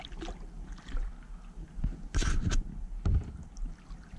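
Water lapping and dripping against the hull of a Bonafide SS127 kayak, with a few short splashes or knocks about two to three seconds in.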